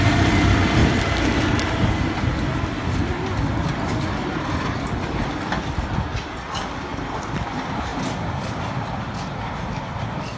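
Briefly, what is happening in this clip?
Small park tourist train, a steam-style locomotive pulling open passenger cars on narrow-gauge track, rolling past.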